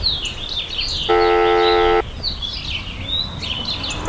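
Telephone ringback tone: one steady tone just under a second long, about a second in, as an outgoing call rings waiting to be answered. Birds chirp throughout.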